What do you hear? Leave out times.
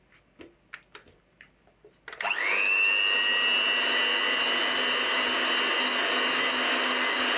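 Electric hand mixer beating butter, sugar, egg yolk and molasses in a glass bowl. After a few light taps.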